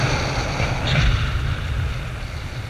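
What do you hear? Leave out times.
Wind noise from the airflow of a paraglider in flight, buffeting the microphone with an uneven low rumble and a steady rush.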